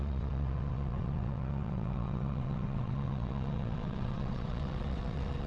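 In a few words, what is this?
wood chipper engine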